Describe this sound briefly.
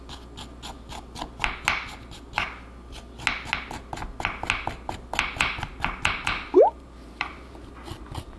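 A metal spoon scraping the skin off fresh ginger root on a wooden cutting board: quick runs of sharp, scratchy scrapes and clicks.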